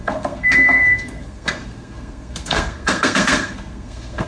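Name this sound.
microwave oven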